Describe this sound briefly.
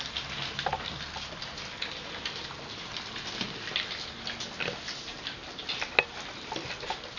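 Four-week-old Gordon setter puppies lapping and slurping soft, wet food from a plate: a continuous run of many short wet clicks and smacks.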